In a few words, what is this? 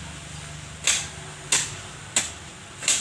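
weed chopping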